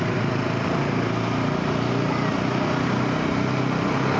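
Motorcycle engine running steadily at riding speed, with wind rushing over the camera microphone.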